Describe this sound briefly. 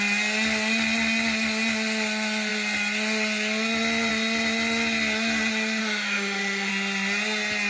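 A two-stroke chainsaw runs at full throttle, cutting into a fallen tree trunk.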